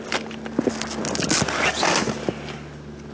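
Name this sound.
tent bag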